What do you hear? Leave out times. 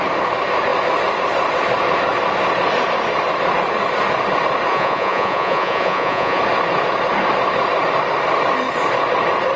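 Gauge 1 model of a German class 50 steam locomotive running slowly, with a steady, even running noise.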